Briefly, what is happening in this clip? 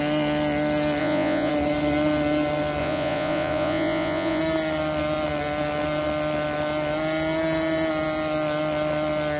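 OS .46LA two-stroke glow model-aircraft engine running steadily at about 8,900 rpm through its standard muffler.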